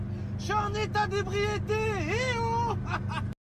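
A man's voice making long, wavering wordless wails over the steady low drone of a car engine in the cabin. The sound cuts off abruptly near the end.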